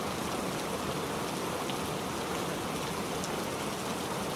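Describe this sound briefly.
Steady rain falling: an even hiss with faint, scattered ticks of drops.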